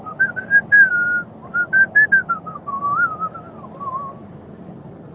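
A person whistling a short, wandering tune in broken phrases that stops about four seconds in, over steady low road noise inside a moving car.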